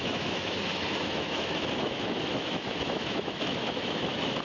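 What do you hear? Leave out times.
Wind rushing over a microphone held out of a moving train's window, over the steady running noise of the carriages on the track.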